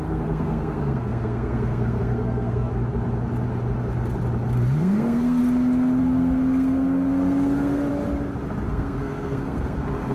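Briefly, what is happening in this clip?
Car engine and road noise heard from inside the cabin at motorway speed.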